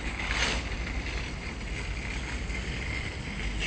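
Steady low rumble of wind on a handheld phone microphone, with a faint background hiss and a brief louder swish about half a second in.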